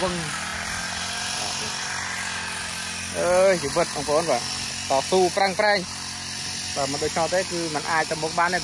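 Small engine of a motorised farm cart running steadily, a continuous drone beneath a man talking in several stretches.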